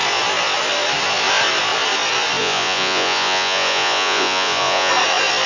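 Steady, even hiss of background noise, unchanging throughout.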